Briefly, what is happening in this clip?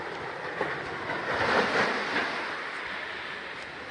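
Ocean surf: small waves breaking and washing up a sandy beach in a steady hiss of foam.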